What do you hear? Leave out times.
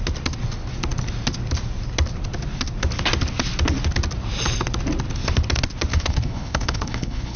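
Typing on a Chromebook laptop keyboard: quick, uneven runs of key clicks with short pauses between words.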